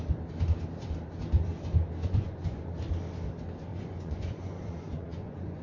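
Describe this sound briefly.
Soft irregular thumps and rustling from a person dancing, as feet land on the floor and clothing brushes. A steady low hum runs underneath.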